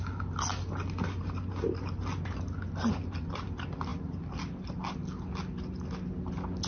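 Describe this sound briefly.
Close-up mouth sounds of a person eating braised oxtail adobo by hand.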